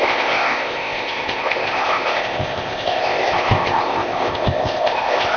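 DCC sound decoder in a Bachmann OO gauge Class 37 model playing the diesel's engine sound, running steadily under power. Light ticking from the model coaches' wheels on the track comes through underneath.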